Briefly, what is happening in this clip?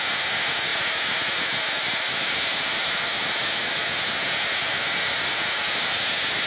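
Storm noise.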